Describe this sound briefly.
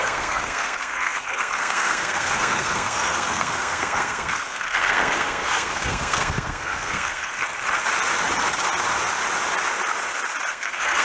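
Skis hissing and scraping over wet snow on a downhill run, with wind buffeting the microphone in low gusts.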